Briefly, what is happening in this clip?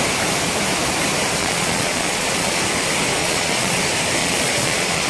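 Water of Tad Sae waterfall rushing steadily down low limestone cascades, an even, constant rush of white water.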